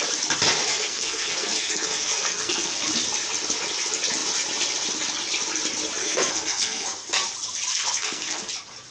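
Steady running water with a few sharp splashes as a small wet dog is washed by hand. The running water stops near the end.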